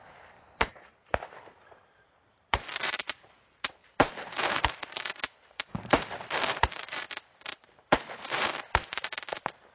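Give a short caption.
Xplode 'Rap' category F2 firework battery firing.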